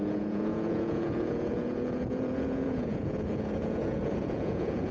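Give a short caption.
Honda GL1800 Gold Wing's flat-six engine and wind and road noise at highway speed, heard from the rider's seat.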